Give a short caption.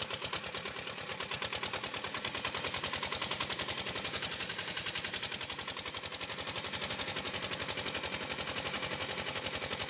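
Motor boat's engine running steadily at close range, its firing strokes making a rapid, even knocking beat.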